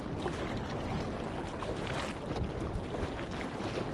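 Sea water rushing and splashing around a paddled kayak's hull in foamy surf, with brief splashes from paddle strokes. The biggest splash comes about two seconds in.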